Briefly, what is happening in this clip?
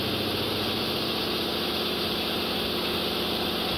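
Wright R-975 Whirlwind nine-cylinder air-cooled radial aircraft engine running on a test stand, loud and steady, its revs rising and settling again several times.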